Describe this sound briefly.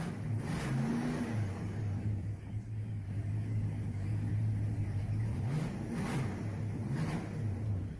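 Carbureted engine of a 1963 Chevy C10 idling steadily, its throttle blipped by hand at the carburetor linkage.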